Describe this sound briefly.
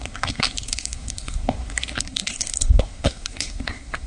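Wet ASMR mouth sounds for 'ear eating': lip smacks, tongue clicks and sucking.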